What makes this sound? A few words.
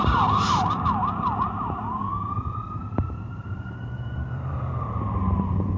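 fire engine siren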